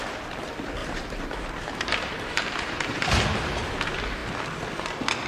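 Ice hockey play echoing in a rink: scattered sharp clacks and scrapes of sticks, puck and skates over a steady noisy background, with a heavier thud about three seconds in.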